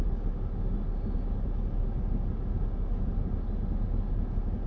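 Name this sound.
car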